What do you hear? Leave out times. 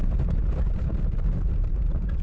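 Volkswagen Voyage driving on a dirt road with loose stones: a loud, steady low rumble of tyres and wind on the microphone, with small stones ticking and crackling under the tyres throughout.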